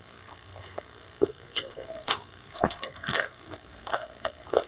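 Close-up mouth sounds of chewing food: a string of short wet smacks and clicks, with one sharper smack a little past two seconds in.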